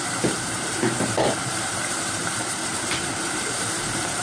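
Chicken sizzling steadily in an aluminium pot on a gas burner, with a few short, sharp knocks, the loudest about one and a half seconds in.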